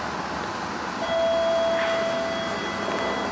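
Old ASEA traction elevator at a landing: a steady high tone with fainter overtones starts abruptly about a second in and holds, with a few faint clicks over a low room hum.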